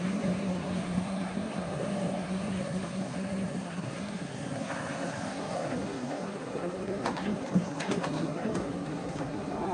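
Kobelco hydraulic excavator's diesel engine running steadily under load as it digs sand and swings to load a dump truck, with a few sharp knocks about seven and a half seconds in.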